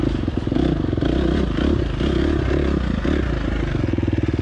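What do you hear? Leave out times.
A 2023 KTM 350 XC-F's single-cylinder four-stroke dirt bike engine running continuously as the bike is ridden, at a steady level with a slightly wavering note.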